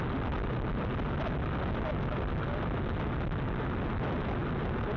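Loud, steady wind noise buffeting the microphone of a bike-mounted rear camera light while the bike is ridden along the road.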